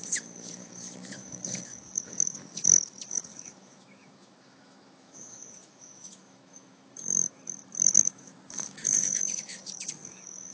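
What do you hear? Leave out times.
Hummingbirds at a feeder: a high, metallic wing trill that swells and fades as birds come and go, typical of male broad-tailed hummingbirds, with bursts of sharp chips.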